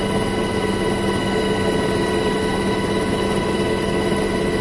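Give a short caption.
Steady in-flight cabin noise of a military transport helicopter, heard from inside: a constant drone of engines and rotors with a high, unchanging whine over it.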